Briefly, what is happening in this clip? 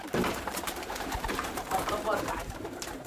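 Domestic pigeons cooing.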